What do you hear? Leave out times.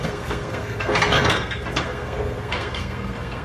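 Metal parts and tools clinking and clattering in short, scattered knocks while a car's rear subframe and differential assembly on a floor jack is handled.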